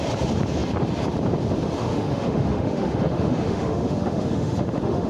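Steady rumble of a moving electric commuter train heard from inside the carriage: wheels running on the rails with air rushing past.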